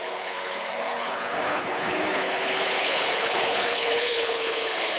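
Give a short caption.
Holden Commodore V8 Supercar's V8 engine at racing speed, loud. It rises in pitch again and again under acceleration and drops back off the throttle.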